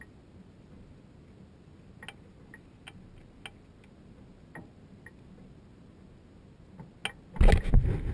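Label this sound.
aircraft engine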